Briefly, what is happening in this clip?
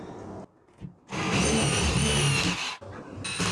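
Cordless drill with a twist bit boring new mounting holes into a stucco wall.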